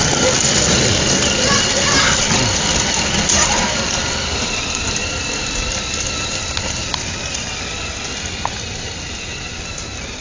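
Motor of a small child's quad ATV running steadily as it drives away, its sound slowly fading, with a few sharp clicks in the second half.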